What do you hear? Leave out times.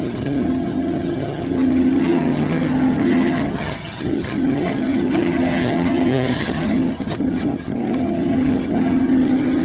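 Off-road racing motorcycle engine heard from the rider's helmet, revving up and down over and over as it is ridden through a woods race course, with a couple of sharp knocks.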